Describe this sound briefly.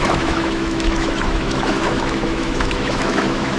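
Choppy lake water slapping and splashing against a small paddle craft, with paddle strokes, over a steady low drone from a motorboat engine.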